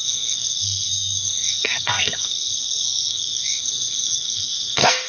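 Crickets and other night insects chirping steadily. About five seconds in, a single sharp crack of an air rifle shot cuts across them.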